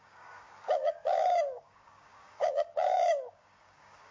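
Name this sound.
dove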